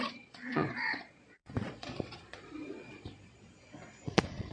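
Water poured from a steel bowl into a metal kadhai, the pour stopping just after the start. Then faint, sparse ticks with one sharp metallic clink near the end.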